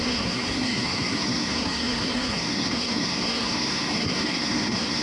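Electric mini chopper's motor running steadily at full speed, its blade grinding peanuts into a coarse meal on the way to peanut butter.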